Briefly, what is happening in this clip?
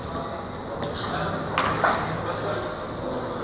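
Pool shot.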